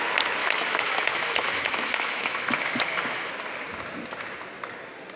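Audience applauding, with one person's loud claps close by at about three a second that stop a little over one and a half seconds in; the applause then dies away.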